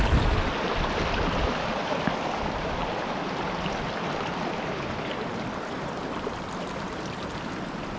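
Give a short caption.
A small, shallow mountain stream flowing steadily over rocks, heard close up from just above the water.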